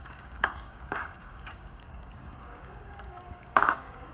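Metal tongs tapping and scraping in a disposable aluminium foil pan while pulling apart smoked pork butt: a few sharp clicks, the loudest about three and a half seconds in.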